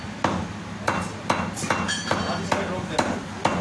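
Butcher's meat cleaver chopping through meat and bone, a steady run of sharp chops about two a second, some with a short metallic ring.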